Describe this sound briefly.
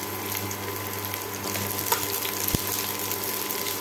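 Crushed garlic and mustard seeds sizzling steadily in hot oil in a stainless steel kadhai, stirred with a steel spoon, with a few faint clicks.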